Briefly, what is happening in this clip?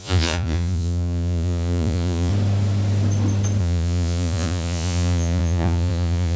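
Schlieren traction elevator on a run.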